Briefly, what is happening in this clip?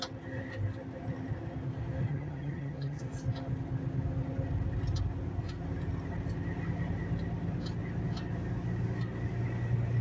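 Inside a lorry cab at motorway speed: steady diesel engine drone and road noise.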